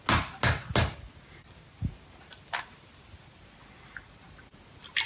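An egg rapped three times against a granite countertop to crack it, sharp knocks about a third of a second apart, followed by a softer knock and a few faint clicks of the shell being broken open over the bowl.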